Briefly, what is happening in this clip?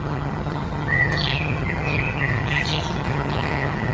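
Several small birds chirping and calling in short, quick notes throughout, over a steady low background rumble.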